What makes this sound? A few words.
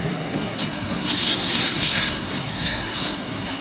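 diesel engine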